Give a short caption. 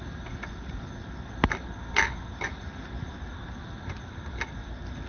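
A small clear food dish knocking and scraping on the paving as a calico cat eats from it: a few scattered clinks.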